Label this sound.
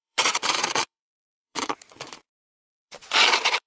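grip tape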